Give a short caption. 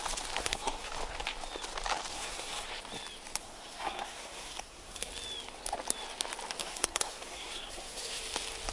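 A person's footsteps walking at an irregular pace over the ground.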